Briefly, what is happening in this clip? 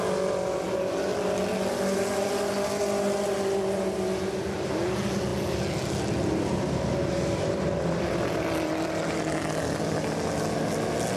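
A pack of Chevrolet Chevette dirt-track race cars running laps, their four-cylinder engines rising and falling in pitch as they race.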